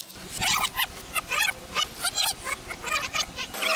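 Audio rewinding at high speed, as a tape-rewind effect: a fast run of short, squeaky, chattering fragments of sped-up voices.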